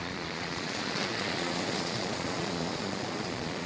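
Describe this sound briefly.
Steady wash of sea surf breaking on a sandy beach, with wind blowing across the microphone.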